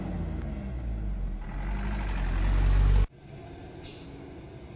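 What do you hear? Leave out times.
Heavy truck diesel engines labouring on a steep climb.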